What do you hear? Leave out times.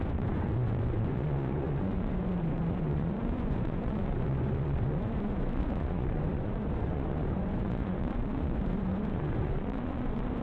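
Cobra Gold Edition brushless motors and propellers of an FPV quadcopter in flight: a constant loud buzz and rush whose pitch rises and falls as the throttle changes.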